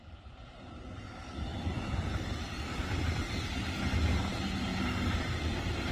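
Diesel-hauled Metronom double-decker passenger train passing close by: the rumble of the train on the rails swells about one and a half seconds in and stays loud as the coaches go past.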